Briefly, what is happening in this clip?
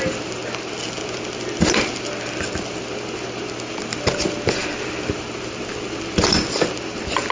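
Small clicks and taps as a Nikki carburetor off a Briggs & Stratton opposed twin is handled and turned in the fingers: a few scattered knocks.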